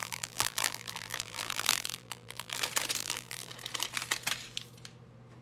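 Foil wrapper of a 2020 Playoff football card fat pack being torn open and crinkled by hand, a dense run of crackles that dies down near the end.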